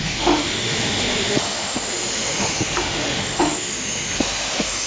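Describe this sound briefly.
Semi-automatic pouch labeling machine at work.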